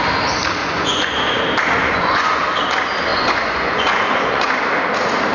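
Basketball play in a hall: players' shoes squeak in many short, high chirps on the court floor, with sharp ball bounces and thuds over a steady background din.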